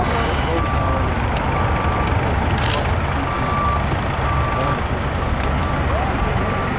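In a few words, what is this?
aircraft engine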